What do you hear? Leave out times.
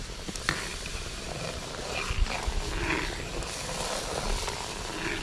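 Coconut-milk and burnt-sugar syrup boiling and bubbling in a large steel wok, with a metal ladle stirring and knocking sharply against the pan a couple of times, over a low rumble.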